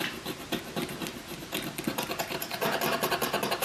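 A utility knife blade scraping old dried paint off window glass in a rapid series of short strokes.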